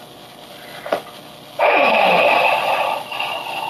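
A person's loud, breathy exhale, like a sigh, with a falling voiced tail, about two seconds in. A small click comes just before it.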